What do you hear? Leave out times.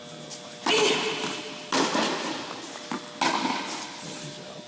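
Tennis ball struck by rackets and bouncing on a hard court during a rally.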